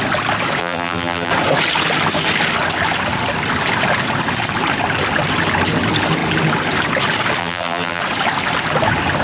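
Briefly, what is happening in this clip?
Shallow water trickling steadily out of a concrete culvert over beach pebbles, with a few brief louder noises as a dog noses and paws among the wet stones.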